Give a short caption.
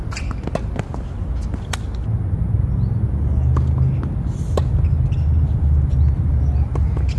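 Tennis ball rally on a hard court.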